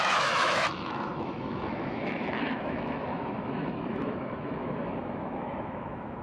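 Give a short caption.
F/A-18 fighter jet's engines.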